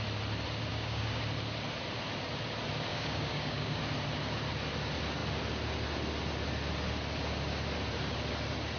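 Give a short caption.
Steady, loud machinery noise in a rice-drying plant: a low hum under a broad, even rush like fans or blowers.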